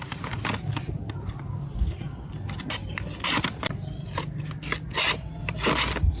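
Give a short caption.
Sharp hand-made knife blade slicing through a sheet of paper in a series of short cutting strokes, with paper rustling between them.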